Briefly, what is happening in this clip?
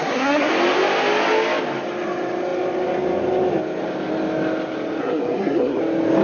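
Dodge Challenger SRT Hellcat's supercharged 6.2-litre Hemi V8 holding a steady, quieter note at the drag-strip start line.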